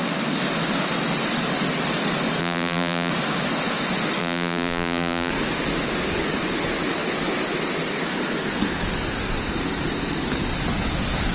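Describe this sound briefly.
Waterfall cascading over rock ledges: a steady, even rush of falling water.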